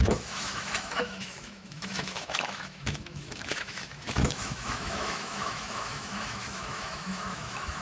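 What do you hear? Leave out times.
Paper rustling and a few knocks as a newspaper sheet is laid over the jeans.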